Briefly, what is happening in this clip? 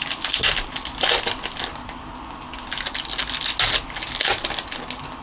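Foil trading-card packs being torn open and their wrappers crinkled, one pack after another.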